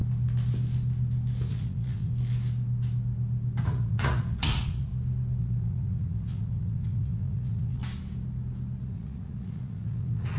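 A steady low hum with scattered knocks and clatter as fishing rods are handled and pulled from a rod rack. The hum weakens briefly near the end.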